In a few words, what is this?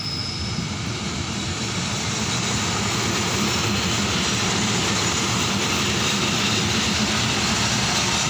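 diesel railcar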